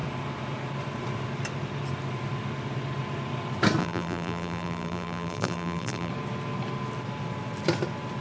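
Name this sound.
rice paddle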